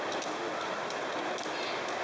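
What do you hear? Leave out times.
Two burning fire sticks being spun: a steady rushing of flame with many scattered sharp crackles.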